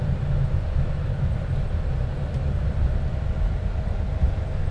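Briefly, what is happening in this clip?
Cockpit noise of an Airbus A220 taxiing off the runway after landing: a steady low rumble from the idling engines and the rolling landing gear, with a few light bumps as the wheels roll over the taxiway surface.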